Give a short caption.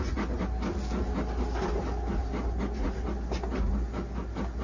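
Hand drywall saw rasping back and forth through plasterboard in short, irregular strokes.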